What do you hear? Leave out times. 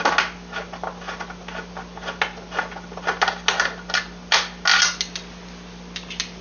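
Small metal parts and hand tools clinking and clattering, with scattered sharp clicks, as the stock air cleaner hardware is taken off a Harley-Davidson Twin Cam engine, over a steady low hum.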